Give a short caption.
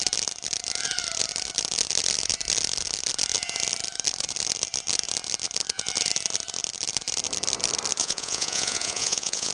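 Ground fountain firework spraying sparks.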